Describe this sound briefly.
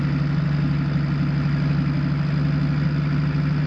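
1966 Chevrolet C60 grain truck's gasoline six-cylinder engine idling steadily.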